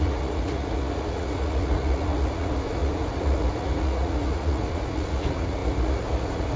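Bosch front-loading washing machine in the main wash of a 90 °C cotton programme: the drum turning the laundry through soapy water, with a steady motor hum over a low, uneven rumble.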